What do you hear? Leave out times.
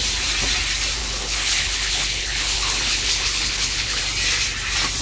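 Water hissing steadily from a hand-held hose sprayer as a dog is bathed in a stainless-steel tub.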